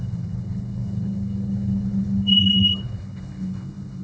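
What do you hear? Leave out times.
A 1988 Otis Series 1 hydraulic elevator starts up and rises.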